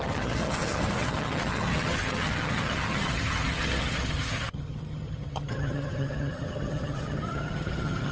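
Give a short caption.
Off-road SUV engine running and revving as it tries to pull out of mud, with wind buffeting the microphone.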